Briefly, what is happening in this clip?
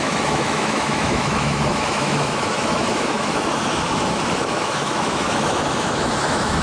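Motor boat engine running steadily under way, with water rushing past the hulls.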